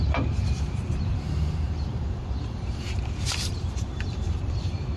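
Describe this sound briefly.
A few short metallic clicks and clinks as a drum brake shoe and its hardware are handled against the backing plate.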